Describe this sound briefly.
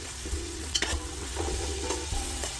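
Diced carrots and green chillies sizzling as they fry in hot oil in a steel pot, with a steel spoon stirring and now and then clinking and scraping against the pot.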